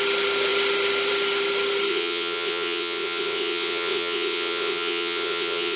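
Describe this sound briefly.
Power grinder running as a steel blade of chainsaw-chain damascus is ground on it, a steady hum under a hissing scrape.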